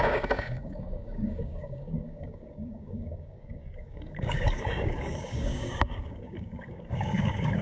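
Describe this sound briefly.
Underwater scuba recording: a steady low rumble of water moving around the camera, broken several times by short bubbling gushes of a diver's regulator exhaling.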